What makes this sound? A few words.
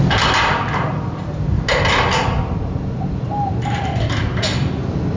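gate wheel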